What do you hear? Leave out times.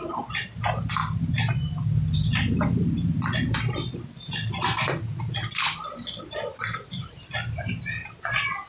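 Close-miked chewing and wet mouth sounds of a person eating saucy chilli chicken and fried rice by hand: irregular soft smacks and clicks, faint throughout.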